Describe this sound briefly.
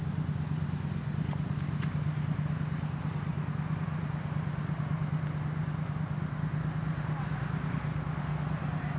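Steady road traffic noise from cars passing, with a constant low hum underneath.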